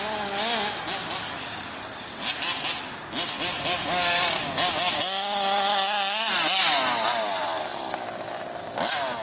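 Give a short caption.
FG large-scale radio-controlled monster truck's small two-stroke petrol engine revving up and down as it drives laps, its pitch rising and falling.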